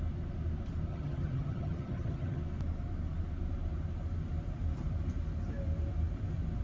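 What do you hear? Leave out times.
A city bus moving between stops, heard from inside the passenger cabin: a steady low rumble of engine and road noise.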